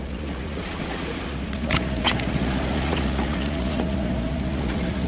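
Steady wind on the microphone and boat background noise at sea, with a low steady hum underneath. Two brief clicks come about one and a half seconds in.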